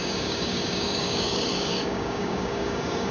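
Gas torch flame hissing steadily over a low workshop hum. The hiss cuts off suddenly about two seconds in.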